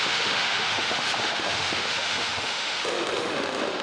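Fireworks going off: a dense, continuous crackle of many rapid small reports from a row of comets fired in quick succession.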